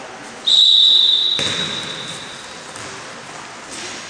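A referee's whistle is blown once, a single steady high blast about a second long that rings on in a large hall. A dull thump comes just as it ends.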